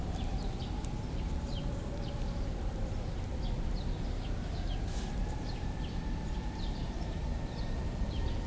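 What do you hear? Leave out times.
Domestic cat purring steadily close to the microphone as it is stroked and rubs against a leg: a dense low rumble.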